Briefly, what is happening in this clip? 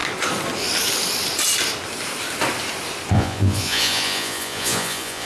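Metal block plane body rubbed back and forth on a diamond sharpening plate, a gritty scraping broken by several sharp knocks as the plane is set down and shifted.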